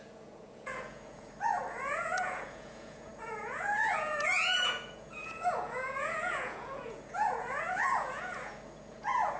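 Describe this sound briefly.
Newborn puppy crying: short, high squeals that rise and fall, coming in repeated bouts through most of the clip.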